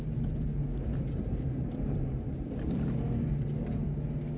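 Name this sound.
car engine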